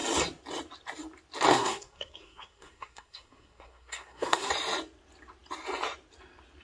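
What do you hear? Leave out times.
Close-up mouth sounds of eating rosé maratang noodle soup: wet chewing clicks throughout.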